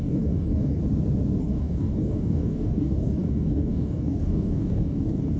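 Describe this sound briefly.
Steady low roar of cabin noise inside a Boeing 767-300 as it climbs out after takeoff, heard from a window seat over the wing. A few faint clicks come through the roar.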